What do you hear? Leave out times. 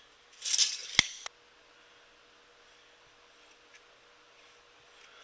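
Layout work on steel square tubing.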